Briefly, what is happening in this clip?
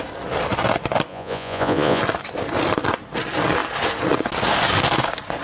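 Shaved ice crunching and crackling in the mouth, close-miked: bite after bite with sharp crisp clicks as the ice is chewed.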